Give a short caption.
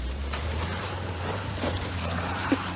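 Subaru Forester's engine pulling hard through a snow-filled ditch, its tyres churning snow and slushy water.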